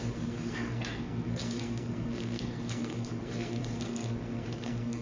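A steady low hum with faint scattered clicks and rustles over it.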